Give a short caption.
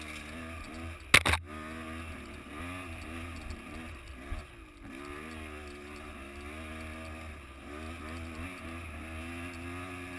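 Dirt bike engine running on a trail ride, its pitch rising and falling over and over as the throttle opens and closes.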